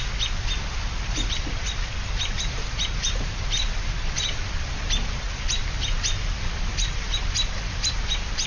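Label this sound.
bird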